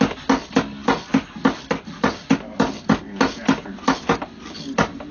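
Socket ratchet clicking in short, even strokes, about three a second, while an oil pressure sensor is threaded into the engine. The clicking stops about five seconds in, with one more click near the end.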